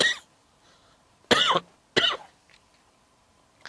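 A man coughing into his fist: three short coughs over about two seconds.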